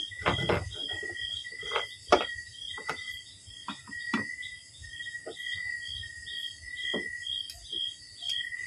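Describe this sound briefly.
Insects chirping: two callers at different pitches repeat short pulses in steady, even rhythms.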